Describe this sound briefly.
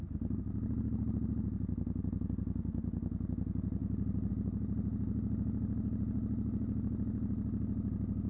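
Triumph Scrambler 1200 XC's 1200 cc parallel-twin engine running as the bike rides through town.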